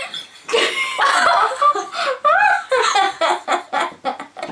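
Several teenage girls laughing and giggling together in broken bursts, the bursts coming quicker and shorter towards the end.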